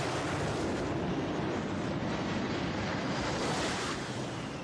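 Jet dragster powered by two Westinghouse J34 jet engines at full thrust: a loud, steady jet roar. About four seconds in it brightens as the car passes, then fades away with a faint falling whine.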